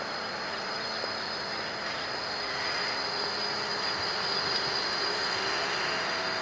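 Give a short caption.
Tram running with a steady high-pitched electrical whine over a low rumble of rolling and street noise, with faint wavering lower tones.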